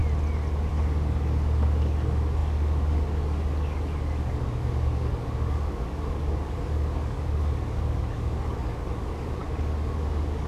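Honeybees buzzing steadily around an opened hive over a low outdoor rumble, with a few faint bird chirps.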